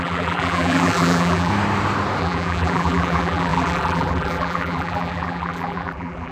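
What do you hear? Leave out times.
Motorway traffic passing at speed.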